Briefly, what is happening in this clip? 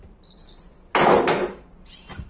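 Wooden chopping boards knocking against each other and the cupboard shelf as a stack of them is lifted out.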